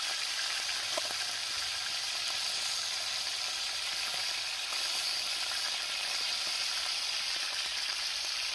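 Fish frying in hot oil in a pan, a steady sizzle with a few faint clicks.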